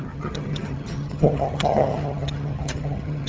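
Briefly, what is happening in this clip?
Alaskan Malamute playing with a small chew toy: scattered taps and knocks as the toy is nosed around.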